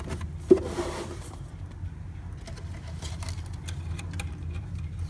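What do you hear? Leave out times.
Hands handling a Bakelite radio cabinet and its wires: fingers rubbing and scraping the ribbed case.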